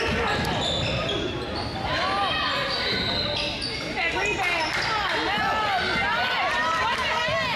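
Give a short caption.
A basketball dribbled on a hardwood gym floor, with players' and spectators' voices echoing around the large hall.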